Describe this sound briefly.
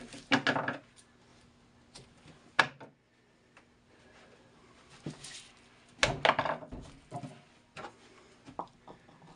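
Hand-spiking a paper cylinder firework shell: the spiking string is pulled taut and worked over the casing, with irregular short clinks, taps and scrapes, some briefly ringing. A low steady hum runs underneath.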